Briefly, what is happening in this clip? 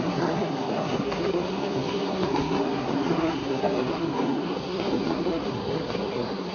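Melbourne E2-class Bombardier low-floor tram running on curved street track, its wheels rumbling and clicking over the junction's points and crossings.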